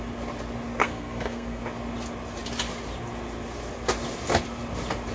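A few light knocks and clicks of things being handled and moved in an SUV's cargo area, the sharpest two about three and a half seconds in, over a steady low hum.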